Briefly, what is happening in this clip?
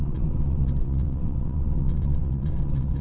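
Steady low rumble of a car's engine and tyre noise heard from inside the cabin while driving on a paved road.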